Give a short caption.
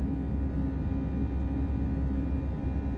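Jet airliner cabin noise in flight: a steady, deep drone of the engines and rushing air, with no let-up.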